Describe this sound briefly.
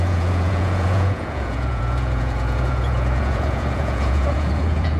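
Heavy diesel engine of earthmoving machinery running.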